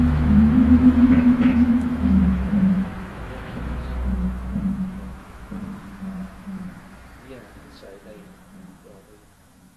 ivon oates - Portland Stone: sound installation Fishermans Row Portland Dorset UK
Sound installation commissioned work for b-side Weymouth and Portland Dorset UK